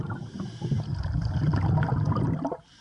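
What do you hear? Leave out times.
Scuba diver breathing underwater through a regulator: a short hiss on each inhale.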